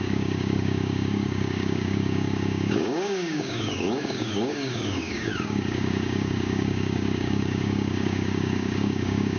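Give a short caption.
Triumph Street Triple three-cylinder engine breathing through a Chain Reaction aftermarket exhaust. It idles steadily and is given a series of short throttle blips, each rising and falling back to idle.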